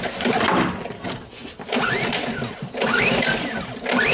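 Honda EU2000i generator being pull-started: four yanks on the recoil starter about a second apart, each a short rising whir as the engine turns over, without the engine catching and running.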